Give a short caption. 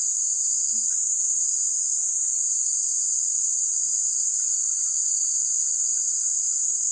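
A steady, high-pitched chorus of forest insects, shrilling without a break.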